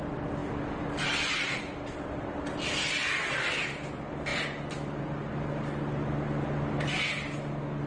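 PE plastic film rustling as it is smoothed over stacked foam boards, and packing tape being pulled off a roll, in several short rasping bursts over a steady low hum.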